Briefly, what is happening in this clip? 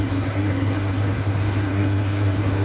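Beef pieces sizzling and bubbling in a karahi, in hot oil and the juices the meat has released, heard as a steady hiss over a steady low hum.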